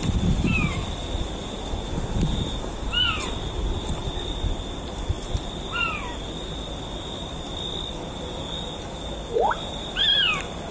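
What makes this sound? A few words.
animal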